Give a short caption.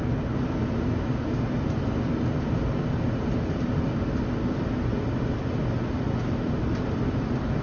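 Steady low hum and hiss of room background noise, unchanging throughout.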